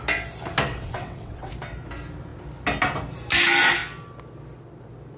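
Clicks and knocks of a panel and screws being handled on a metal TV stand frame as the panel is turned round, with one loud half-second rasping burst about three seconds in.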